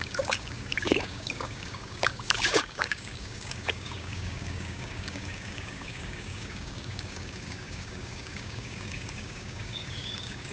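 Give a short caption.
Koi pond water trickling steadily over a low hum, with irregular small splashes and slurps at the surface where koi mouth at the water's edge, a dozen or so scattered through the stretch.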